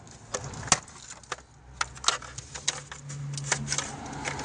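Small, sharp plastic clicks and rattles, a dozen or so scattered ones, as a car's wiring connector and its plastic holder are handled and worked loose by hand.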